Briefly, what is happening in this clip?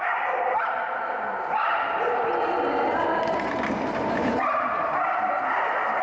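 A Belgian shepherd-type dog barking and yipping excitedly over and over as it runs an agility course.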